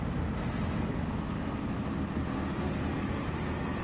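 Hino tanker truck's diesel engine running as the truck drives along the road: a steady drone of engine and road noise at an even level.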